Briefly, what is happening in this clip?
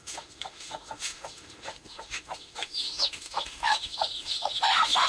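Domestic hen clucking among her chicks, which keep up a stream of short, high-pitched peeps.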